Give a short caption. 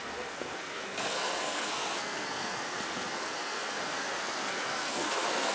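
Ocean surf rushing and wind buffeting the microphone, with sudden shifts in level at cuts between shots.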